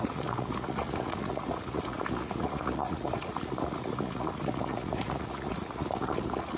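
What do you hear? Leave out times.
A saucepan of potatoes at a rolling boil: steady bubbling with many small pops.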